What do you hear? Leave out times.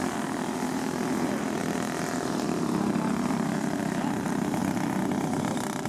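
A racing go-kart's small engine running hard.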